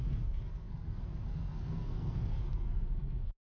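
Road noise inside the cab of a Nissan NV200 van driving on a wet road: a steady low rumble with a haze of tyre hiss, cutting off suddenly about three seconds in.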